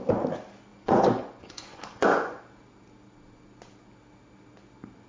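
Two sharp knocks about a second apart as a paintbrush works drying black acrylic paint on a glass palette; the paint has dried and is hard to pick up.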